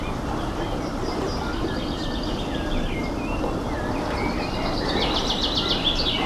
Maribor, Slovenija - on the bridge to mariborski otok
a bridge above Drava river and a couple walking over